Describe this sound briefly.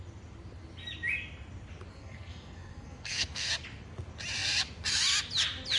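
A fledgling drongo held in the hand gives loud, harsh squawking calls while it is pulled free of birdlime: two single calls.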